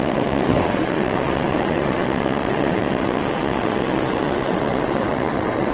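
Steady rush of water pouring over a large river spillway, an even roar with no breaks.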